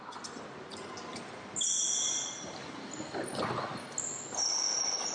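Badminton doubles rally on a wooden indoor court: sports shoes squeak sharply and repeatedly on the floor from about one and a half seconds in, mixed with the crisp hits of rackets on the shuttlecock.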